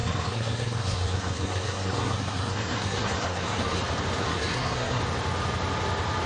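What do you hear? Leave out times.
Two diesel locomotives running steadily at low throttle as they pull a hopper train slowly past, a steady low engine drone mixed with the rolling noise of steel wheels on rail.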